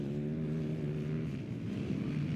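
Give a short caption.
Several racing quad (ATV) engines revving hard as the quads pass, overlapping one another, their pitch climbing and dropping over and over as the riders open and close the throttle.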